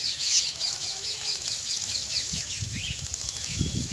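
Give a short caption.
A flock of sparrows chirping busily while they bathe in shallow water, with irregular soft wing flutters among the chirps.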